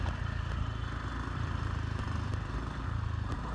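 Motor scooter engine running steadily while riding, with an even hiss of wind and road noise.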